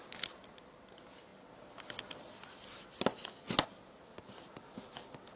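Handling noise from a phone being picked up and moved about on a kitchen counter: a scatter of sharp clicks and knocks, the loudest about three to three and a half seconds in.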